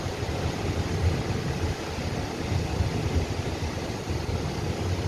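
Surf washing onto the beach in a steady rush, with wind buffeting the microphone in an uneven low rumble.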